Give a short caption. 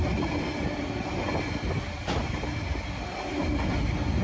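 Loaded grain-train hopper wagons rolling past on the rails: a continuous rumble of steel wheels with a thin steady whine and a few sharp knocks from the rail joints.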